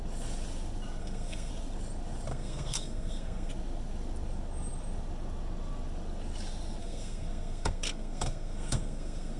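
Steady low rumble of a car idling while stopped in traffic, heard from inside the cabin. A few sharp clicks cut through it, one about two and a half seconds in and three close together near the end.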